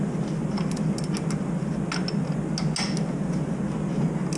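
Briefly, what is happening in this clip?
Metal clicks and clinks of a wrench tightening the flange bolts on a Bell & Gossett circulator pump, in irregular strokes with a few sharper knocks, over a steady low hum.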